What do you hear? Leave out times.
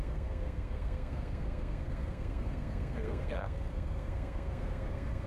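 Adventure motorcycle riding along an open road: steady engine and road noise with heavy wind rush.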